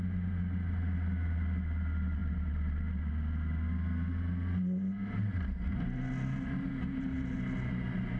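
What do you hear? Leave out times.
Motorcycle engine running at freeway cruising speed, a steady drone whose pitch dips and climbs back several times as the throttle is eased and reopened, under a constant rush of road and wind noise.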